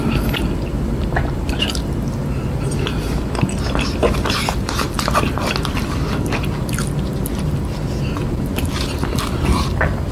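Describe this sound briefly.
Close-miked chewing and wet mouth sounds of someone eating loaded fries of mashed potato, cheese sauce and popcorn chicken, with many scattered sharp clicks over a low steady hum.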